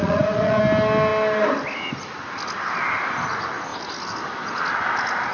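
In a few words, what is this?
cow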